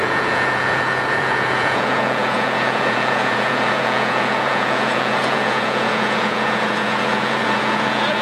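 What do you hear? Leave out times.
Self-propelled sugar beet harvester at work, heard as a steady diesel engine drone mixed with the running of its lifting and cleaning gear.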